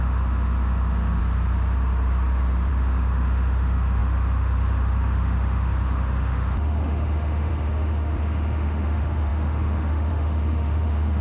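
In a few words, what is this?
tractor engine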